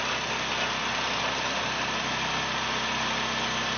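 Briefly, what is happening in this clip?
Gasoline engine of a large trailer-mounted wood chipper running steadily while branches are fed in and chipped.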